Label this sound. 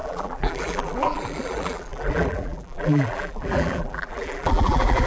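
motorcycle engine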